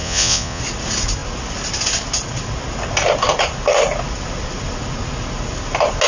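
Wooden coloured pencils clicking and clattering lightly against each other and the desk as they are handled and one is picked out. The clicks come in two small clusters, about three seconds in and again near the end, over faint soft rustling.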